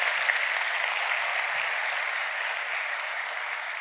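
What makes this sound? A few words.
audience applause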